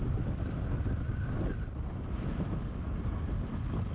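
Motorcycle ridden slowly over a rough dirt track, its engine running steadily under heavy wind rumble on the microphone.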